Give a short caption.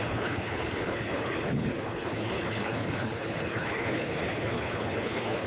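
Autorack cars of a CSX freight train rolling past close by: a steady rumble of steel wheels on rail.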